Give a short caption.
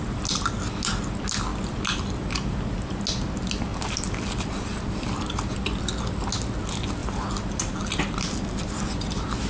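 A person biting and chewing pizza close to the microphone, with scattered small crunches and mouth clicks throughout.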